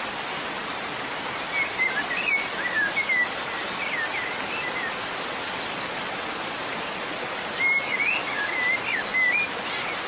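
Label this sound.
bird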